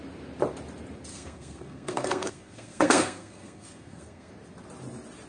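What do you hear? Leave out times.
Small hand tools and plastic spring clamps knocked and set down on a tabletop.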